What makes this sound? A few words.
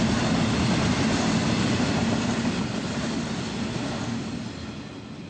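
freight train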